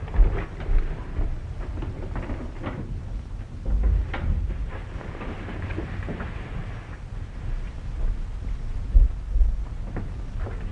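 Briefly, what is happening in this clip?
Hiss and crackle of an old optical film soundtrack.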